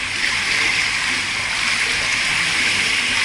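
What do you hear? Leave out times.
Steady rush of swimming-pool water with light splashing.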